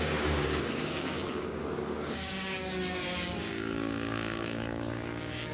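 A motorcycle engine runs with a steady drone that changes to a smoother, more even tone about two seconds in.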